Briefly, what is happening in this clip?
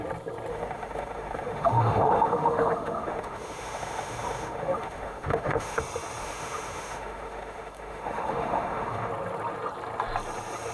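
Scuba divers breathing through their regulators, heard underwater: a short hiss on each inhale.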